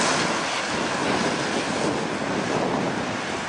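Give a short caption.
Mack prime movers hauling mining trucks on multi-axle floats passing by: a steady rush of heavy diesel engines and tyre noise.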